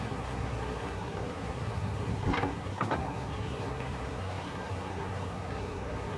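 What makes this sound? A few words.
boat engine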